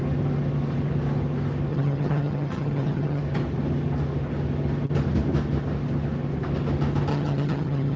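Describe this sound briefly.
Indesit IDC8T3 condenser tumble dryer running: a steady low motor hum with the drum turning, and scattered light knocks and clicks through it.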